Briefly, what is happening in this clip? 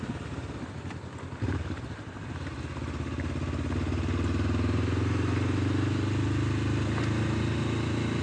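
Honda CL500's 471 cc parallel-twin engine, fitted with an aftermarket Arrow exhaust, running under way, its pitch climbing and dropping back several times.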